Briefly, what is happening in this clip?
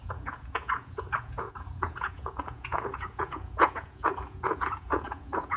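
Baby raccoon suckling from a baby bottle: a fast run of small wet sucking and smacking clicks, with high little chirps repeating over them.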